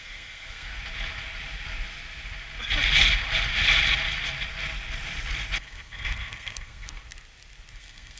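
Skis hissing and scraping over groomed snow, with wind buffeting the microphone. A louder, longer scrape about two and a half to four and a half seconds in as the skis skid to a stop, then quieter.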